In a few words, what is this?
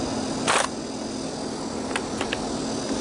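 airsoft rifle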